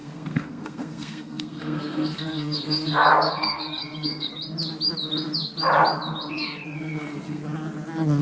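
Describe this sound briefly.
A flying insect buzzes at a steady pitch throughout.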